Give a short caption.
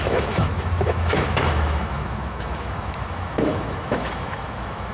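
Carpeted cargo floor panel of a hatchback being unclipped from its tabs, lifted out and handled.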